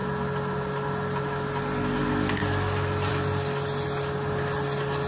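Small metal lathe's motor running steadily with its chuck turning, a low hum with a steady whine above it. A single sharp click about two and a half seconds in.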